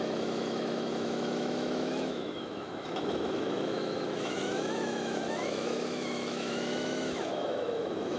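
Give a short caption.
Radio-controlled scale model vehicles running: a dense, steady mechanical noise.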